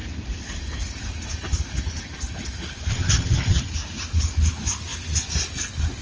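Freight train cars rolling past: steel wheels on the rails make a low, uneven rumble, with sharp clicks and clacks over the rail joints that come thicker in the second half.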